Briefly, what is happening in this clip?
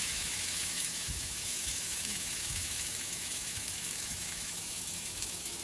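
Tomato-and-egg slices with melted mozzarella sizzling in a hot frying pan, the sizzle slowly dying down after the heat is switched off, with soft knocks and scrapes of a nylon spatula as the slices are lifted onto a plate.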